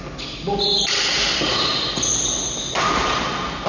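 Badminton racket strikes on the shuttlecock during a doubles rally, a few sharp hits about a second apart, each echoing through a large hall.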